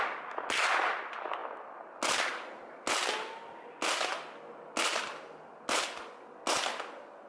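Eight suppressed 9mm shots from a SIG MPX carbine with a SilencerCo Octane 9 HD suppressor, roughly one a second. The first two, supersonic 115-grain rounds meant to get past the first-round pop, are the loudest; the last six, subsonic 147-grain rounds, are somewhat quieter.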